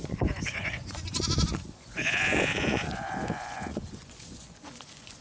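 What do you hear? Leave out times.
Sheep bleating: about four quavering calls.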